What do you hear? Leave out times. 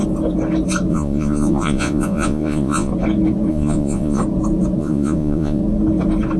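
Close-miked chewing of crispy fried chicken: many small crunches and crackles of the breading over a steady low hum.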